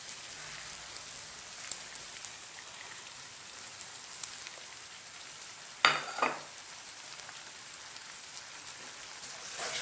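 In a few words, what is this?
frying food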